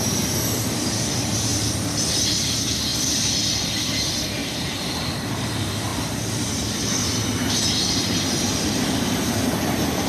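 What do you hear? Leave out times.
Double-stack intermodal freight cars rolling past at close range: a steady rumble of steel wheels on rail, with high-pitched squeals from the wheels that come and go.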